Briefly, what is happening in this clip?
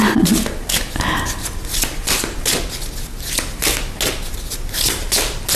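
A deck of tarot cards being shuffled in the hands.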